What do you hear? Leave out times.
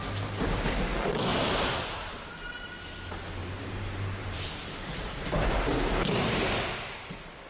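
Repeated thuds of aikido partners being thrown and landing in breakfalls on tatami mats.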